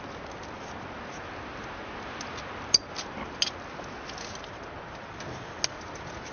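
Small fire of dry twigs crackling, with a few sharp pops, most of them around the middle and one near the end, over a steady hiss.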